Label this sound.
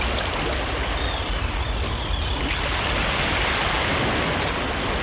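water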